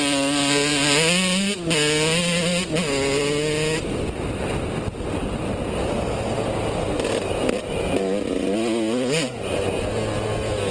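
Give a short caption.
Yamaha YZ125 two-stroke motocross bike's engine revving hard through the gears, its pitch climbing steeply, dropping back and climbing again many times as it accelerates out of corners and shuts off into them, heard from the rider's helmet camera.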